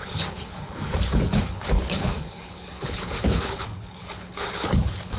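A steel rolling tool cabinet being tipped up onto its end on a wood floor: a series of dull thumps and knocks, the loudest about three and a half seconds in.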